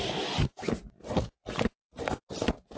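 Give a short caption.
Snap-off utility knife blade cutting along the seam between a Nike Zoom GT Cut 2 basketball shoe's knit upper and its foam midsole.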